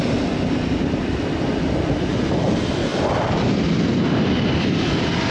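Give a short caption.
Wind roaring over a motorcycle-mounted camera, with the Yamaha Ténéré 700's parallel-twin engine running underneath.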